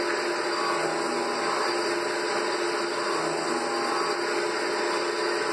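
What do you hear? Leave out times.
CNC vertical milling machine with flood coolant running steadily while it cuts a gear-shaped metal part.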